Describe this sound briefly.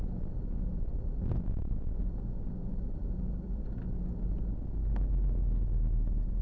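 Car running as heard inside the cabin through a dash cam.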